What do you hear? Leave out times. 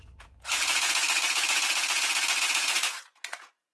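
Toy M4-style rifle firing in full auto.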